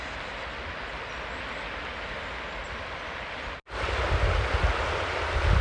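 Steady outdoor hiss, then after a cut about three and a half seconds in, the louder rush of a shallow river running over riffles, with wind gusting on the microphone.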